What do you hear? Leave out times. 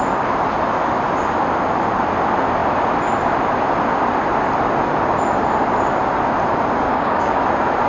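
An insect, cricket-like, chirping: a near-continuous run of short high-pitched chirps at nearly the same pitch, with brief gaps. Underneath is a steady low rush of background noise.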